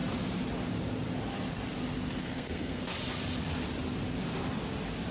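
Steady factory-floor background noise, with a sudden short hiss about three seconds in that fades within half a second, and a few faint clicks.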